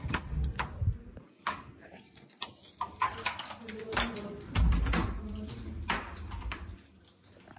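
A door being opened and shut: a click of the handle and latch, then several sharp knocks and clatters with rumbling handling noise.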